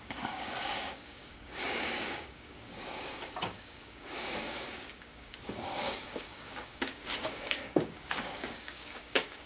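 Hand-filing a piece of copper pipe clamped in a vise: about five rasping strokes, roughly one every second and a half, followed by a run of sharp clicks and taps in the second half.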